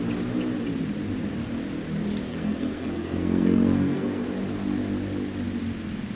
Walking Festival of Sound
13 October 2019
Abandoned playground. Water dripping from slide.